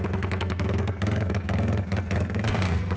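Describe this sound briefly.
Yamaha Sniper 150's single-cylinder four-stroke engine running loud and close, at a fairly steady speed.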